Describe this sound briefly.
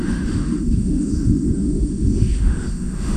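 Outdoor field ambience: wind noise on the microphone under a steady high-pitched insect drone.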